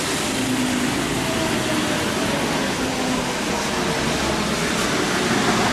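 Engine of a vintage double-decker bus running steadily at close range, a low, even rumble, with general street traffic behind it.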